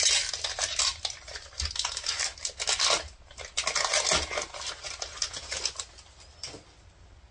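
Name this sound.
booster pack wrapper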